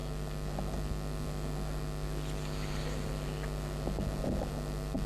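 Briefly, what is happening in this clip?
Steady electrical mains hum from the microphone and sound system.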